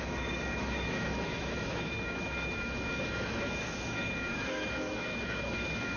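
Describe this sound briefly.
Kansas City Southern freight train passing at speed.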